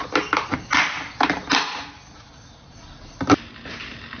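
Plastic lunch box lid pressed down and its side latches snapped shut: a quick run of plastic clicks and knocks, then a single sharp knock about three and a half seconds in.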